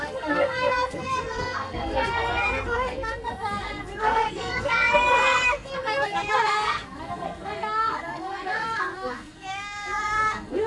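Several girls' voices talking over each other at once: high-pitched, excited chatter with squeals, too tangled for single words to stand out.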